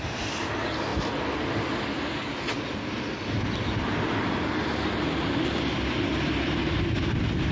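A steady distant engine rumble that swells gradually over the second half, with wind buffeting the microphone near the end.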